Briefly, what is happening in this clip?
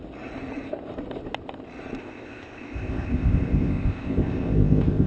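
Wind rushing over the microphone and the tyre noise of a mountain bike rolling down a dirt trail, with scattered knocks and rattles.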